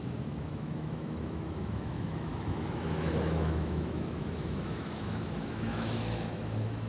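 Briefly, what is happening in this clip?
City street traffic.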